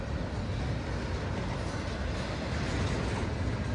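Double-stack intermodal well cars rolling past close by, a steady low noise of steel wheels on the rails with no break or distinct clicks.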